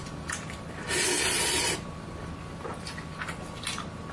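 Slurping and chewing instant ramen noodles: one long, loud slurp about a second in, followed by quieter chewing with a few small clicks.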